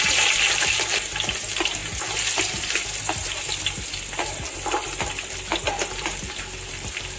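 Sliced green chillies, then chopped ginger and garlic, sizzling in hot oil, with scattered pops and crackles. The sizzle is loudest at first and slowly dies down.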